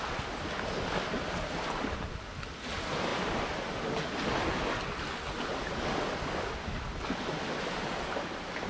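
Sea waves washing on a beach, a steady rushing that swells and eases every few seconds, with wind on the microphone.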